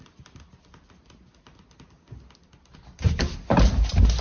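A cat's faint, soft steps on a wooden floor, then, a little over three seconds in, a burst of loud thumps and scuffling as the cat pounces at a person's feet and the phone filming it jolts.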